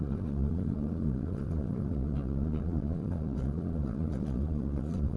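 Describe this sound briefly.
Ballpoint pen writing on notebook paper, a faint scratching over a steady low background hum.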